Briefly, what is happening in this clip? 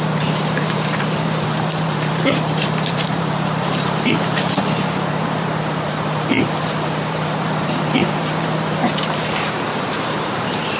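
Piglets grunting faintly.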